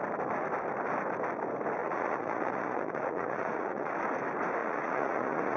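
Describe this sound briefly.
Strong wind blowing over the microphone: a steady rushing noise without let-up.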